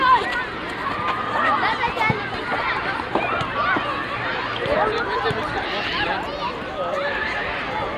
Neustädter Str., Bielefeld, Deutschland - schoolyard
schoolyard noise, talks etc.